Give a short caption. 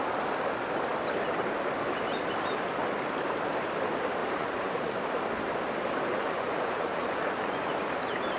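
Steady rush of flowing river water.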